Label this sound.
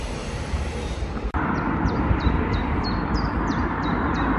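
traffic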